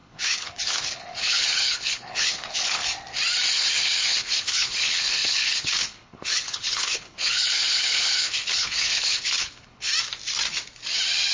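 LEGO Mindstorms NXT servo motors whirring in short runs of a second or so, with brief pauses and sharp plastic clicks between them, as the MindCuber robot's arm flips a Rubik's cube and its turntable turns it.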